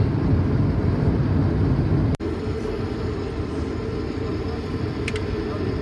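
Airliner cabin noise: a steady, loud low rumble in flight, then after a sudden cut about two seconds in, a slightly quieter rumble as the plane rolls on the ground.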